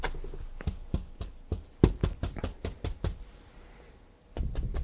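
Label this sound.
paintbrush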